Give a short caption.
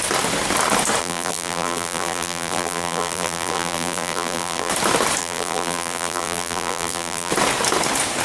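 Rain falling on rattan leaves: a dense, steady patter of many small drops.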